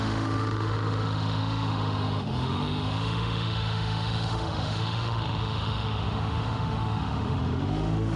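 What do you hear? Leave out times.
ATV engine idling close by, with the engine note dropping and rising again in places and its level stepping up and down a few times.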